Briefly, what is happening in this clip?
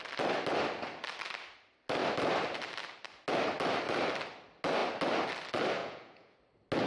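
Aerial fireworks bursting.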